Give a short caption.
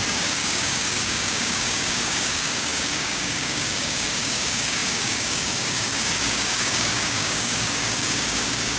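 Rain falling steadily, an even hiss that holds without a break.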